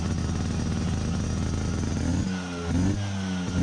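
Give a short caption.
Two-stroke single-cylinder engine of a 1981 Vespa PX running through an MHR aftermarket under-slung right-side exhaust. It idles steadily.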